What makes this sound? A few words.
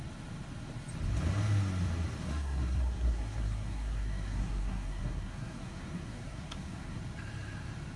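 truck engine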